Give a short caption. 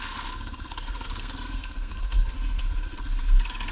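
Dirt bike engine running while riding a trail, rising and falling with the throttle, with rattles and knocks from the bike over bumps.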